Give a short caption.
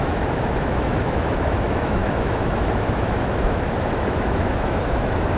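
Waterfall and river water rushing in a steady, unbroken wash with a low rumble underneath.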